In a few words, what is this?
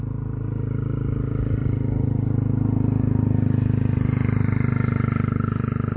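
camel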